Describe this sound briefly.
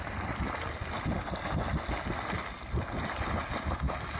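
Small geyser erupting: a steady rushing and splashing of water thrown up from the vent, with wind buffeting the microphone in low gusts.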